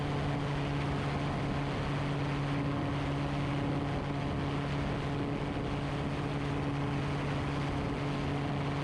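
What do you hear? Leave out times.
Gyroplane engine and propeller running at a steady, unchanging drone while the aircraft taxis.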